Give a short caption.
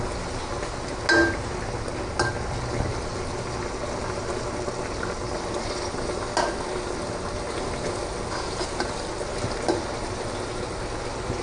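Metal spatula scraping and clinking against a steel wok as eggplant pieces are stirred in a thin tamarind sauce, over the steady sizzle of the cooking pan.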